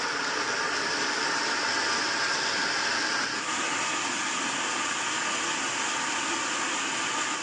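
Electric citrus juicer's motor whirring steadily as an orange half is pressed down onto its spinning reamer cone; the whine shifts slightly in pitch about three and a half seconds in.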